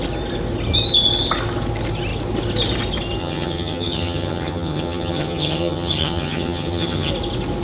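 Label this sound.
songbird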